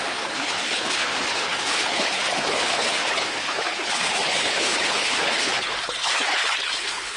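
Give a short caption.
Small waves washing in over a pebble beach, surging one after another.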